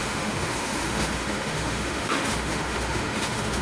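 Ground pork being stirred into a hot pot of glass noodles: a steady low sizzle, with a metal ladle knocking against the stainless steel pot about a second in and a little past two seconds.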